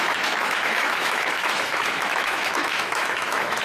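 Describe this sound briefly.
Audience applauding.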